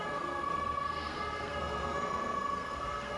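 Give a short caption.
A horn holding one long steady note over a low engine rumble.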